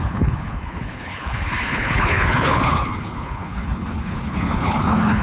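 Road traffic: cars passing one after another, three passes each swelling and fading over a second or two, over a low wind rumble on the microphone.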